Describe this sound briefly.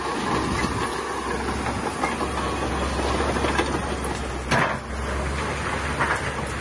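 Heavy earthmoving machinery working.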